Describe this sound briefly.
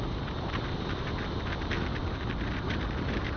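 Steady wind buffeting on the microphone over the road and engine noise of a moving vehicle.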